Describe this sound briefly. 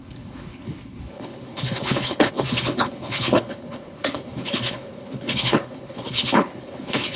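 Chef's knife slicing raw salmon on a wooden cutting board.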